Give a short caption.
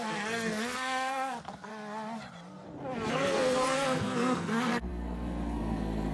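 Side-by-side UTV engines revving hard in a run of short cuts, the pitch climbing and falling as the throttle is worked.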